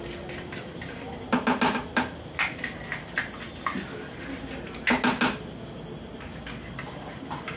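Small bottle of food colouring tapped against the rim of a plastic blender jar to shake drops out: two quick runs of about four sharp clicks a few seconds apart, with a few single clicks between.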